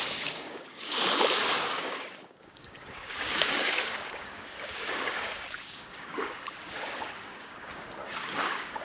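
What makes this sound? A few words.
waves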